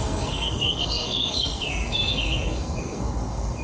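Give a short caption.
A small songbird singing in woodland.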